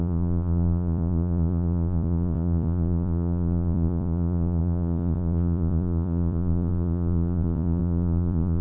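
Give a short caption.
Steady low rumble of engines and rushing air heard inside the cabin of a KC-30A (Airbus A330 MRTT) tanker in flight.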